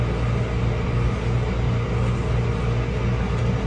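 A steady low hum that holds level and unchanging throughout.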